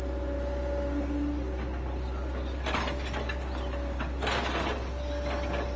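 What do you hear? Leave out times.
Hitachi Zaxis 110 excavator heard from the cab: the diesel engine drones steadily under load, a hydraulic whine comes and goes as the boom and bucket move, and the bucket gives several clanks and scrapes as it works the mud bank.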